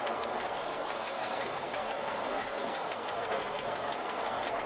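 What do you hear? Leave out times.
Cab of an FS E.656 electric locomotive running at speed: steady rolling and traction noise.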